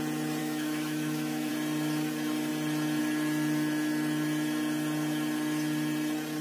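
Workshop machine's motor running steadily: an even, loud hum with a slow regular throb.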